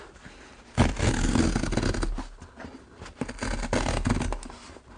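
Tear strip of a corrugated cardboard mailer box being pulled open, ripping the cardboard along the top edge: a sudden rip about a second in, then a second, more broken stretch of tearing a couple of seconds later.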